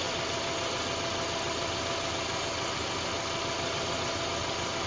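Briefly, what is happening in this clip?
2009 Subaru Forester's 2.5-litre flat-four engine idling steadily.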